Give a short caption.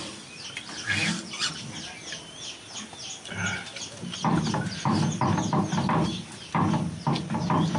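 Close-up sounds of a man eating watered rice by hand, with hens clucking. Bursts of chewing and lip-smacking come in quick succession through most of the stretch.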